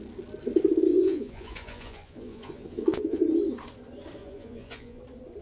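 Racing pigeons cooing: two loud bouts of low, throbbing coos about a second and about two and a half seconds in, with softer cooing between and afterwards.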